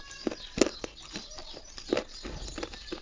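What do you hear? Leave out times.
A person biting and chewing crunchy food close to the microphone: a rapid run of sharp crackles and crunches, coming in louder bouts with each mouthful.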